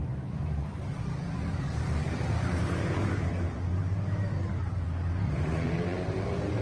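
Demolition derby car engines running loudly, their pitch rising and falling as the drivers rev them while pushing through the mud.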